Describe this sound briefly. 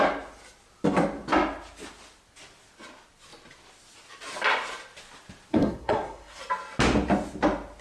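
Thick wooden bed slats knocking and clattering as they are laid one by one across the rails of an old pine bed frame.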